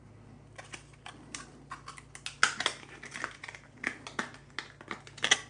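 Scattered light plastic clicks and faint crinkling as a RAM module is taken out of its packaging and handled, about fifteen irregular ticks.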